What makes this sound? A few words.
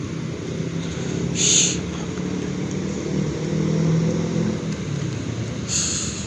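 engine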